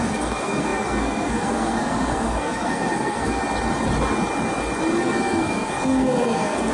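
Steady fan-like rushing background noise, with a few faint, brief pitched sounds a little before the end.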